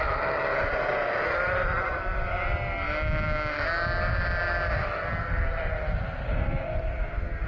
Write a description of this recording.
easter sheeps on the meadow, international soundmap : social ambiences/ listen to the people in & outdoor topographic field recordings